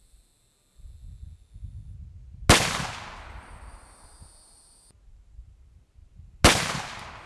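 Two shots from a black powder percussion revolver, about four seconds apart, each sharp crack trailing off in a long echoing decay.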